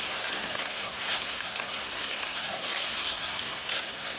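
Steady outdoor hiss in an open field, with a few faint, brief rustles.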